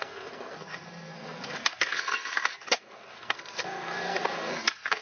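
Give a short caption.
Skateboard wheels rolling on concrete in several runs, the rolling noise swelling and fading, cut through by sharp pops and cracks of the board being snapped and landing on tricks, about a dozen times.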